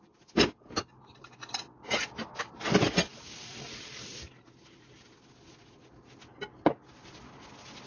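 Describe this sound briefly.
Kitchen clean-up at a wooden table: leftover khinkali filling scraped off a plate into a plastic tub, scattered knocks and clatter of dishes, and the tabletop being rubbed and wiped by hand.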